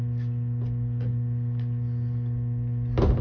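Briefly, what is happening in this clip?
Steady electrical mains hum.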